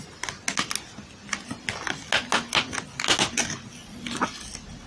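A perforated cardboard advent-calendar door being picked at with fingernails and torn open: a run of sharp crackles and clicks, thickest in the middle.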